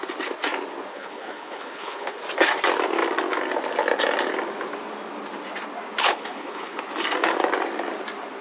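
A small plastic ball rattling as it rolls around the track of a plastic circular cat track toy while a cat bats at it, in two longer runs with a sharp click about six seconds in.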